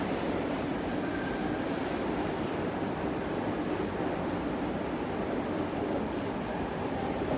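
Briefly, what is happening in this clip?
A Tangara double-deck electric train pulling out of an underground platform.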